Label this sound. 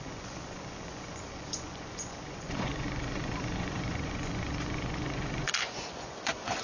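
motorboat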